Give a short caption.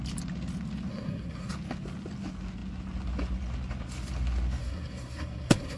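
Inside a parked car in the rain.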